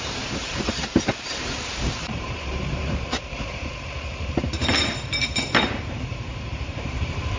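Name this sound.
electric drill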